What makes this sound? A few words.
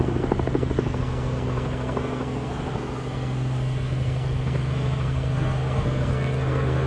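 engine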